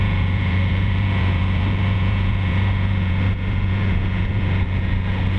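Passenger boat's engine running at steady cruising speed, a constant low drone, with wind buffeting the microphone.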